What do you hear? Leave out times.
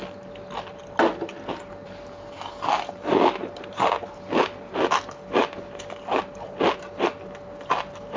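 A person chewing crunchy food close to a clip-on microphone.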